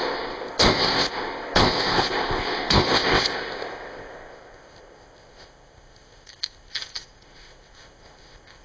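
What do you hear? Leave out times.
Remington 870 pump-action shotgun firing, each shot ringing out in an echo.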